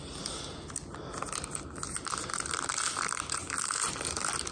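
Foil trading-card pack wrapper being handled and torn open by hand: a few faint rustles at first, then a dense, quick crackle of crinkling foil from about one and a half seconds in, growing louder.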